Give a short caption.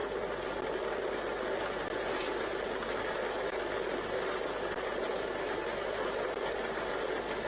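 Air-mix lottery ball drawing machine running: a steady rush from its blower, with the balls clattering inside the clear mixing chamber.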